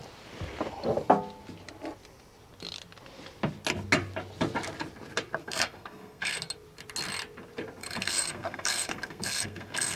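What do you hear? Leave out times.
Hand ratchet clicking as skid plate bolts are run in and tightened.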